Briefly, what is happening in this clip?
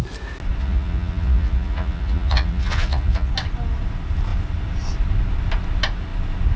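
A steady low rumble with a few sharp clicks of metal hitch hardware being handled.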